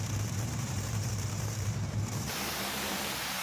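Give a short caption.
Two Top Fuel dragsters' supercharged, nitromethane-burning Hemi V8s idle at the starting line with a steady low note.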